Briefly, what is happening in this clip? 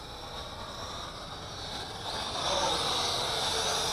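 ZC Toys Z1 quadcopter's motors and propellers whining in flight, the pitch drifting as the throttle changes.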